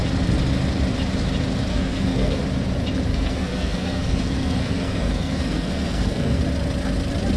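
A car engine idling steadily with a low hum and a few faint ticks.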